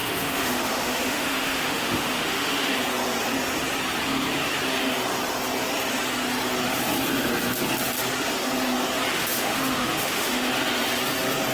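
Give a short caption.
Shark upright vacuum running steadily on carpet, its motor humming under the rush of air. Now and then there is a short crackle as bits of debris are sucked up, in several clusters.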